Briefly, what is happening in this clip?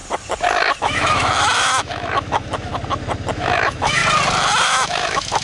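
Rooster clucks and crows cut into a rhythmic pattern in a film trailer's soundtrack.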